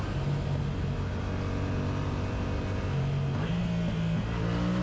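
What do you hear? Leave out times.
Yamaha MT-07 parallel-twin engine through an Akrapovic exhaust, heard from the rider's seat inside a road tunnel. It rises in pitch several times as the bike accelerates and shifts up, with steadier cruising stretches between.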